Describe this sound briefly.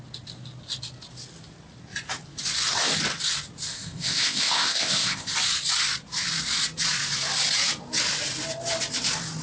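Hand trowel scraping and smoothing wet cement plaster on concrete stair steps, in repeated strokes with short pauses.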